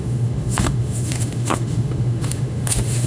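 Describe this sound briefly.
A foil trading-card pack being torn open and crinkled in gloved hands.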